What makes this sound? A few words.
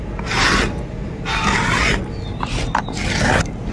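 grinding stone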